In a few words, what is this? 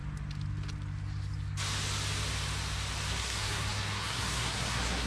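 water spray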